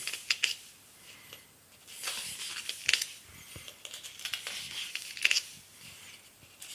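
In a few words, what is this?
book pages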